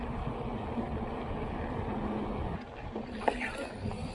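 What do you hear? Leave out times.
Wind rumble on the microphone and tyres rolling as a mountain bike rides along a trail.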